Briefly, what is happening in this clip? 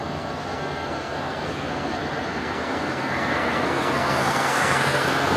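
Diesel locomotives running in a rail yard, a steady low engine drone, broken by a few abrupt cuts.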